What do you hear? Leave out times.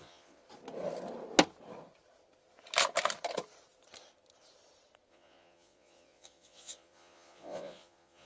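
A metal cabinet drawer slides open and stops with a sharp knock.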